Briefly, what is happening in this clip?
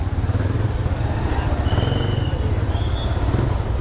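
Motorcycle engine running steadily at low speed, a continuous low rumble.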